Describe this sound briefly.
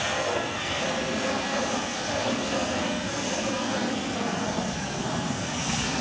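Jet engines of a KLM Boeing 737 (CFM56 turbofans) running at taxi power as the airliner rolls past, a steady, unbroken engine noise.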